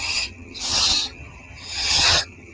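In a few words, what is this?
barn owl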